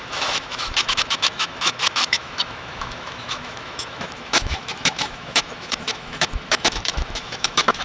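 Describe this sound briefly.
Hand tools working the screws of a motorcycle engine's clutch-side cover: a run of irregular metal clicks and taps from a ratchet and wrench.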